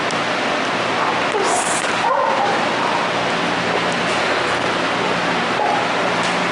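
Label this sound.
dog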